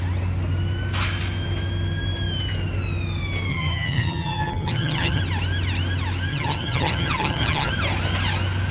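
Emergency vehicle siren: a wail that rises, then falls slowly, then switches about halfway through to a fast yelp. Under it runs the steady low drone of a high-reach demolition excavator's engine.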